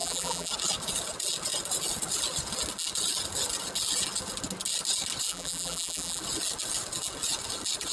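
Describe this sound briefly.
Lincoln 100-amp MIG welder running flux-core wire, its arc giving a faint, irregular crackle of fast pops as a weld bead is laid.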